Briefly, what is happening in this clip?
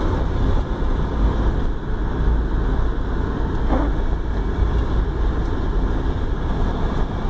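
A car's engine and road noise heard from inside the cabin while driving.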